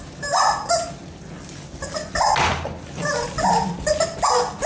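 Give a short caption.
A man imitating a dog: a string of short, loud barks and yelps, some in quick pairs.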